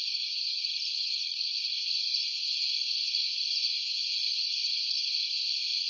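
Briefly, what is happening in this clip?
Continuous high-pitched chorus of insects, a dense, unbroken trill.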